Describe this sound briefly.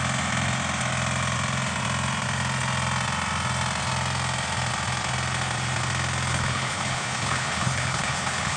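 Engine of a COHO walk-behind rotary tiller running steadily under load while its tines churn the soil.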